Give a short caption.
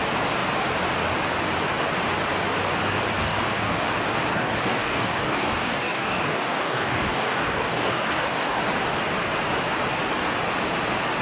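Fast, swollen white-water river rushing steadily over rocks, with a faint low hum now and then.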